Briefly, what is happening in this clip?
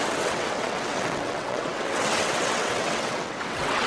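Waves washing and breaking with wind on the microphone, no engine audible.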